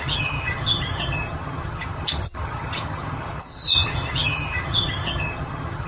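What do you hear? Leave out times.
Outdoor birdsong.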